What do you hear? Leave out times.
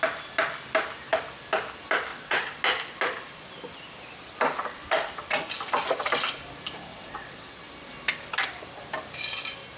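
Hammer blows on a chisel, carving a large block of wood.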